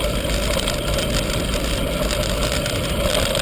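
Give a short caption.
Mountain bike riding fast down a dirt trail: tyres rolling over packed dirt and gravel, the bike and camera mount rattling with many small knocks, and wind rushing over the microphone.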